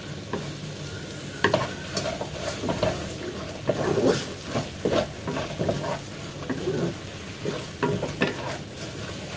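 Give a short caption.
Wooden spatula stirring buttered garlic prawns in a stainless steel wok: a steady frying sizzle with frequent knocks and scrapes of the spatula against the pan.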